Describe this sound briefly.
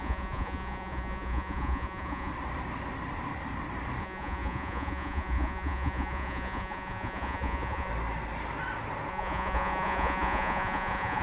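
Tatra T4D tram running, heard from inside the passenger car.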